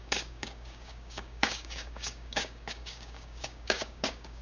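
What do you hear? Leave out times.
Tarot cards being shuffled by hand: a run of short, sharp card snaps and slaps at an irregular pace.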